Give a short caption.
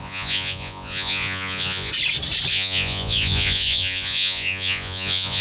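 A flock of budgerigars chattering and warbling in a dense, continuous twitter of quick chirps and squawks.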